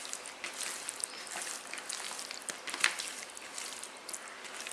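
Hand mixing fish slices in a thick, oily masala marinade in a plastic bowl: wet squelching and small sticky clicks, with one sharper click about three seconds in.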